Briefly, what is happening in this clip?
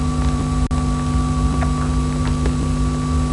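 Steady electrical hum at several fixed pitches over even hiss, with no other sound.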